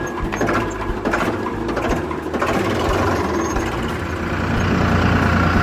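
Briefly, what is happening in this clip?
A Ford 3600 tractor's engine running as the tractor drives off.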